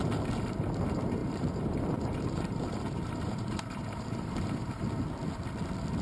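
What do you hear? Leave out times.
Steady low rumble and wind buffeting picked up by a handlebar-mounted GoPro Hero 2 on a moving bicycle: wind on the microphone and the vibration of the bike rolling over paving.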